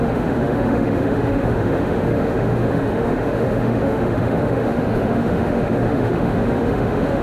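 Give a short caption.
Car cruising at freeway speed, heard from inside the cabin: steady road and engine noise, a constant low hum with tyre noise over it.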